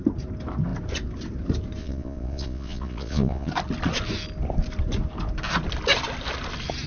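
Water sloshing and lapping against a boat's hull, with scattered clicks and knocks and a faint steady hum that stops about five and a half seconds in.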